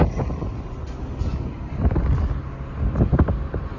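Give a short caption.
Steady low vehicle rumble heard from inside a car.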